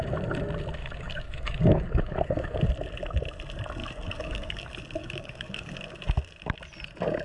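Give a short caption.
Water gurgling and rushing around a submerged camera while a freediver swims.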